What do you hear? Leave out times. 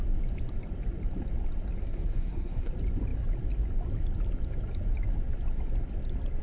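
Aquarium air bubbler: a steady stream of air bubbles rising and breaking at the water surface, a continuous trickling with many small pops over a low rumble.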